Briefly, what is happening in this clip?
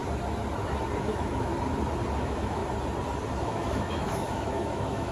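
Inside a Kawasaki C151 metro car running between stations: a steady rumble of wheels and running gear, with a faint steady motor whine above it.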